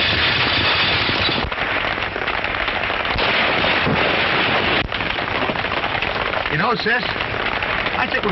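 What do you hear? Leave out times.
Horse-drawn stagecoach on the move.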